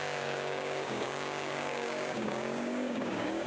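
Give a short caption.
Engine of a lifted off-road mud truck revving hard over a dirt course, its pitch rising and falling repeatedly with the throttle.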